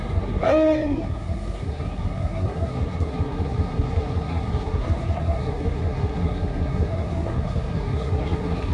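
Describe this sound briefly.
GM (EMD) G22 diesel-electric locomotive's 12-cylinder two-stroke diesel engine running with a steady low throb.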